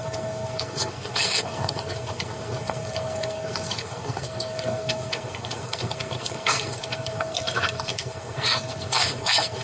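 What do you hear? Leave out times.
Close-up chewing of fried rice with crunchy bean sprouts, with scattered sharp clicks of a spoon against a small skillet, over a faint steady hum.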